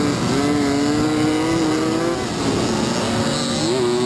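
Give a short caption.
Several small two-stroke moped engines racing at high revs, overlapping one another. Their pitches rise and fall again and again as they accelerate and back off, without a pause.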